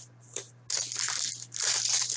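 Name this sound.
card pack wrapper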